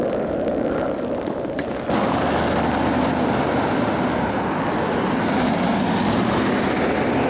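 Street noise of a car driving along the road, a steady rush with a low engine hum. It is quieter outdoor hiss with a few faint clicks at first, then it jumps louder about a third of the way in when the shot changes to the street with an old blue police sedan driving away.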